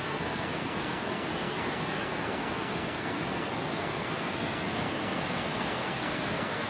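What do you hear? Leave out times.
Niagara Falls: a loud, steady rush of heavy falling water.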